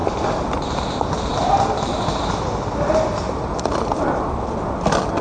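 Rustling of leaves and undergrowth brushing past as someone moves low through an overgrown trench, with scattered soft clicks and knocks, a sharp one about a second in.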